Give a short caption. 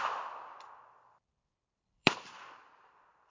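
Suppressed 7.62x39 rifle shots.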